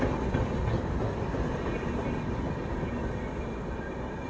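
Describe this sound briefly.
Hatia–SMVT Bengaluru Superfast Express, a rake of LHB coaches, passing through at speed: a loud, continuous rumble of wheels on rails with clickety-clack over the rail joints.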